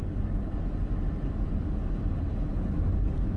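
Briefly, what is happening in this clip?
Steady low rumble of a car driving, engine and tyres on asphalt.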